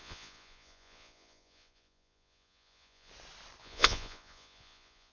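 Golf seven-iron swing: a short swish ending in a sharp crack as the club strikes the ball, right at the start. A second, louder swish and crack comes about three and a half seconds in.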